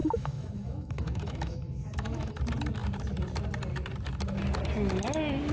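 Typing on a computer keyboard: a quick run of key clicks over a steady low hum.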